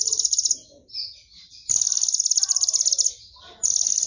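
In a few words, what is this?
sunbird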